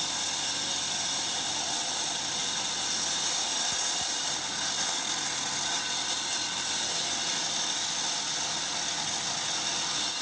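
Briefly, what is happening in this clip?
A corded electric power tool running continuously, cutting into the concrete ground with a steady grinding noise.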